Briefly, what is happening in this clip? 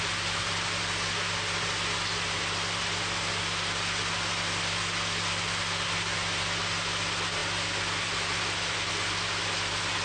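Steady hiss of running water and aeration with a constant low electrical hum underneath, unchanging throughout.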